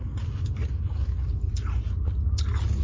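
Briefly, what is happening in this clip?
Shaved ice (gola) being bitten and chewed close to the microphone: soft crunches and scrapes over a steady low rumble.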